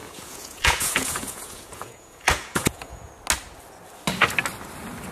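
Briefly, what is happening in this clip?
Axe chopping hazel saplings on a wooden chopping block.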